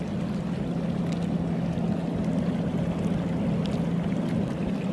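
Steady rush of flowing water from a partly iced-over creek, with a steady low hum under it and a few faint ticks.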